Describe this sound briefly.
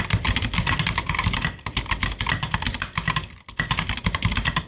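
Continuous typing on a custom 60% mechanical keyboard with Zealios 67g tactile switches, tall SA keycaps and an aluminium case and plate.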